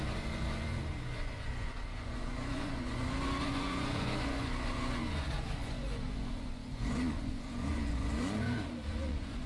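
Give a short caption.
Can-Am Maverick X3 side-by-side's turbocharged three-cylinder engine, heard from the cockpit, revving up and falling back again and again under the throttle while driven over sand, with rushing wind and dirt noise underneath.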